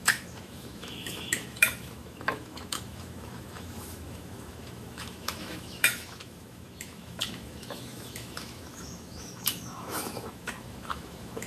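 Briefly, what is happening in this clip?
Fork and knife clinking and scraping against a plate in sharp, irregular clicks, with chewing between them.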